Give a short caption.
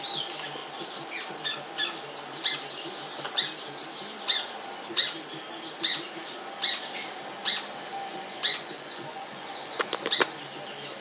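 Pacific parrotlets chirping.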